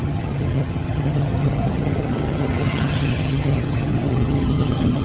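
Street traffic at close range: cars idling and creeping past, a steady low engine and tyre rumble.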